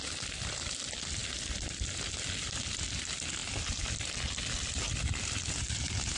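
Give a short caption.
Food frying in hot oil in a pan: a steady sizzle with many small sharp crackles and pops.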